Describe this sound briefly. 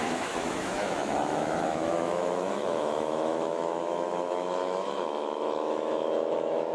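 Drag-racing motorcycles held at high revs.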